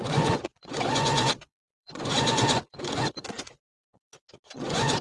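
Computerised sewing machine stitching in several short runs with brief silences between them, with a few light clicks about four seconds in, topstitching a pocket seam through heavyweight linen-blend fabric.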